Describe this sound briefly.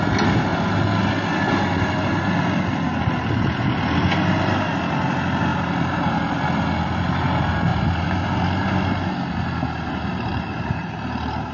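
Kubota M6040 tractor's diesel engine running under load as it pushes soil with its front blade and drags a disc harrow.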